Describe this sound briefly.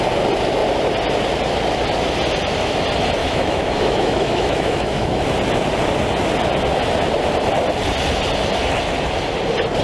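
A 9 hp racing kart's engine running hard at speed on the track, heard onboard as a loud, steady, muffled drone mixed with wind and tyre noise.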